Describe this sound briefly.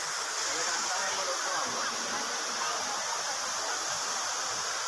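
Steady rush and splash of tall fountain jets falling into a pool, with the chatter of a crowd of voices throughout.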